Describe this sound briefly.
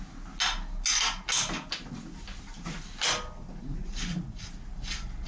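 Clicks and knocks of hand tools and bicycle parts being handled at a bike repair stand.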